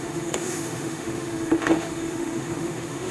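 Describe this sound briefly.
Spatula scraping and knocking against a stainless steel pot while stirring a thick fried onion and spice masala.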